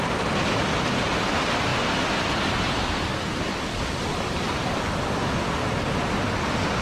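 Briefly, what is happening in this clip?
Ocean surf washing up the sand at the shoreline, a continuous rush of breaking water and foam.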